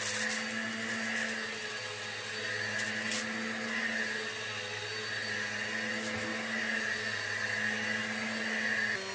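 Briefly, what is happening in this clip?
Upright vacuum cleaner running on carpet, pushed back and forth.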